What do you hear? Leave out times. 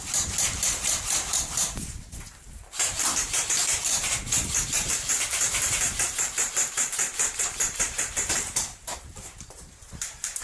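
Airsoft guns firing long full-automatic bursts.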